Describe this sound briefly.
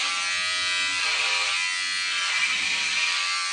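Cordless electric hair clippers buzzing steadily as they are run through a man's hair, with small irregular changes in the buzz as the blades work through it.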